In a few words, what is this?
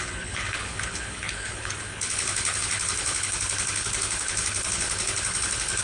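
toy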